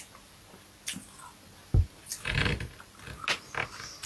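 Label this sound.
clicks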